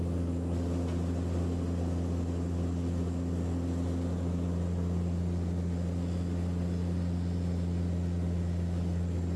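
Steady low drone of a turboprop aircraft's engines heard inside the passenger cabin, with several steady hum tones under a faint hiss. The propeller beside the window has stopped, so the drone is the aircraft flying on its remaining engine after an engine failure.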